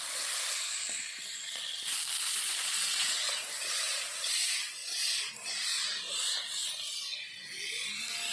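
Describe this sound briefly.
Small tangra fish, coated in turmeric, dropped into hot oil in an iron kadai.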